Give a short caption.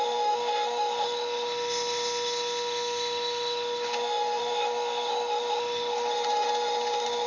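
A lathe running steadily with a steady hum while a 10.5 mm drill bit in the tailstock chuck bores through a spinning cast resin pen blank; a higher scratchy cutting noise swells and fades several times as the bit is fed into the resin.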